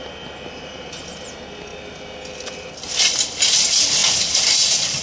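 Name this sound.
crossing barrier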